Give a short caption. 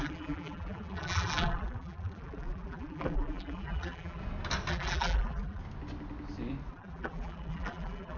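Xsto ZW7170G electric stair-climbing dolly carrying a washing machine down concrete steps.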